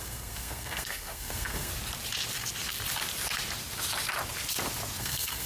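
Sheets of paper rustling and crackling in short, scattered bursts as documents are handed over and handled, over steady low room tone.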